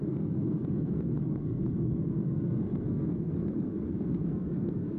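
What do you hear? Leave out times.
Steady low rumble of jet engines and rushing air, heard inside the passenger cabin of a Boeing 737 airliner in flight.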